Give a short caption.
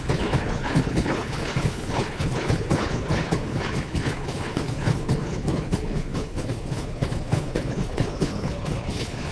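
Train of passenger coaches rolling along the track with a fast, even clickety-clack of wheels over rail joints.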